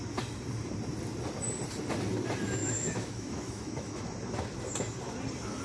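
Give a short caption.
Indian Railways passenger coach running on a curve, heard from its open doorway: a steady rumble of wheels on rail, with irregular clicks as the wheels cross rail joints.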